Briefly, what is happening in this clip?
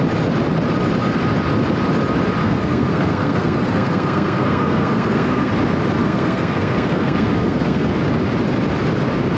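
Car driving at highway speed: steady road and tyre noise with a faint, even whine above it.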